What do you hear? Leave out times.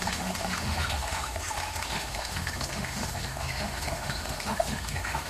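Kitchen tap running into a stainless steel sink, a steady splashing hiss with small scattered clicks and drips through it.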